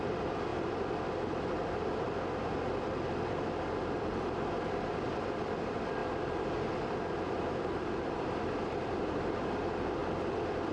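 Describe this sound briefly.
Cockpit noise of a Cessna 172P in flight: its four-cylinder Lycoming engine and propeller running steadily under a loud rush of air.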